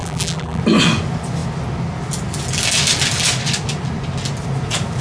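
Pages of a Bible being leafed through: soft paper rustles in the middle and again near the end, over a low steady hum. A brief vocal sound about a second in is the loudest moment.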